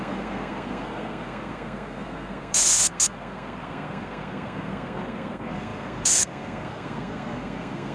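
Short, loud hisses of compressed air from a petrol-station tyre air line: two close together about two and a half seconds in and one more about six seconds in. Under them a steady noisy hum of traffic and old soundtrack hiss.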